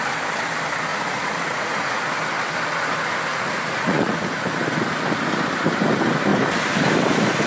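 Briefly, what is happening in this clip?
Heavy semi-trailer trucks with diesel engines driving slowly past one after another. The engines swell louder several times as each truck goes by.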